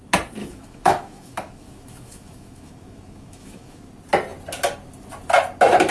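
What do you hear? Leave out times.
A metal ladle clinking and knocking against bowls as chopped tomatoes are scooped into a food processor: a few single clinks spaced out.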